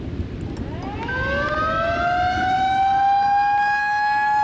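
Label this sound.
warning siren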